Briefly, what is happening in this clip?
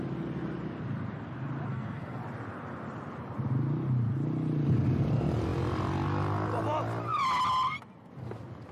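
Road traffic with cars passing one after another.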